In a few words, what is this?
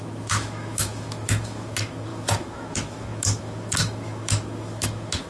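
slime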